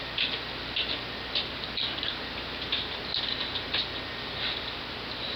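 Light clicks of a computer mouse, about ten of them, roughly every half second, stopping about two-thirds of the way through, over a steady background hiss.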